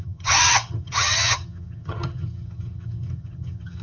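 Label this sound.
electric screwdriver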